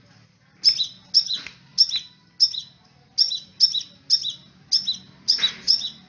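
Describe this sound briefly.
Caged crimson sunbird (sepah raja) calling.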